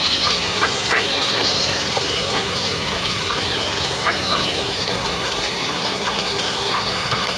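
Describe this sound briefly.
Ducks calling.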